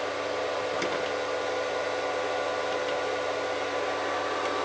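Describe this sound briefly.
Welding inverter converted to an induction heater running steadily: cooling-fan hiss with a steady electrical hum of several tones.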